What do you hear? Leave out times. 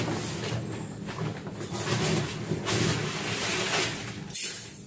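Rice being scooped by hand from a plastic sack into an aluminium pot: the bag rustles and the grains pour.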